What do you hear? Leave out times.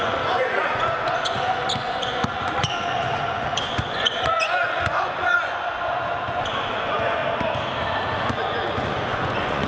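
A basketball being dribbled and bounced on a hardwood gym floor during a full-court scrimmage, with players' indistinct shouts and chatter echoing around a large hall.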